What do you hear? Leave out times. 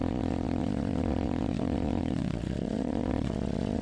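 Yamaha Raptor 700 sport ATV's single-cylinder engine running hard on a dirt trail, its pitch rising and falling again and again as the throttle is worked and it shifts through the gears.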